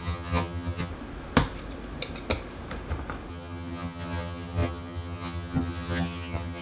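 Irregular clicks and taps of fingers pressing down across a Dell Latitude E6540 laptop keyboard, pushing it to snap back into its retaining clips.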